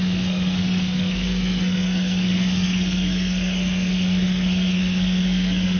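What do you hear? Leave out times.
DMG MORI DMC 635V ecoline vertical machining centre running: a steady mechanical hum on one low tone with a hiss over it.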